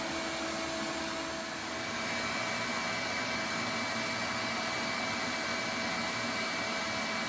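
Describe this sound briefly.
Bee vacuum running steadily as its hose sucks live bees off the comb in a wall cavity, a continuous motor whine.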